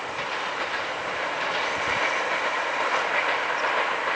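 Running noise of a Meitetsu 6000 series electric train moving away down the line: the steady sound of wheels on rail.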